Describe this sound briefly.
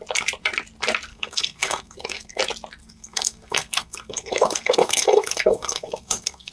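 Wet bar of Nefis lavender soap being lathered: dense, irregular crackling and squishing of soapy lather and water, with a few soft low bumps.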